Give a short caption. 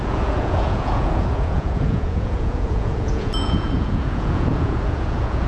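Steady low rumble and wind noise on the microphone of a moving vehicle in city traffic.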